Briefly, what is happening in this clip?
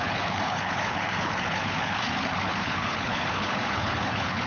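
Road traffic: motor vehicles running and passing.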